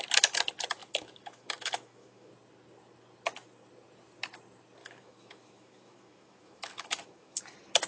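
Typing on a computer keyboard: a quick run of keystrokes for about two seconds, then a few scattered single key presses, and another short run of keystrokes near the end.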